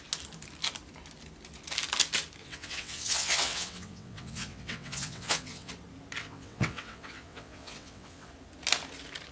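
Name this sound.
plastic wrapping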